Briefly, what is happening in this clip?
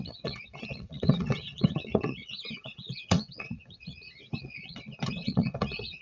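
A brood of two-day-old coturnix quail chicks peeping continuously: many short, high, overlapping cheeps with frequent soft low knocks underneath.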